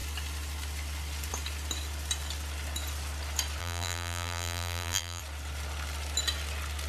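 Beaten egg and milk sizzling in a hot nonstick frying pan with onion, chilli and tomato as it is poured in, with scattered small crackles over a steady low hum. There is a short knock about four and a half seconds in and a louder brief clatter near the end.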